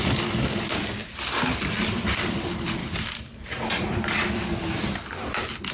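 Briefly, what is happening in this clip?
Leaves, petals and flower stems rustling and crinkling as they are handled and laid out on paper, with scattered small clicks.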